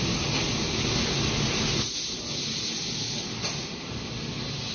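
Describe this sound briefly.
Bescutter 2 kW fiber laser cutting machine cutting 6061 aluminium plate.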